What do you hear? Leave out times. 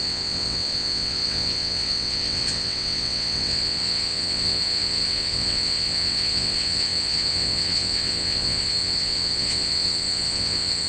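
Dense, steady high-pitched shimmer from hundreds of hanging furin wind chimes.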